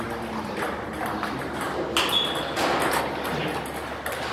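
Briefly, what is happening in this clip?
Table tennis rally.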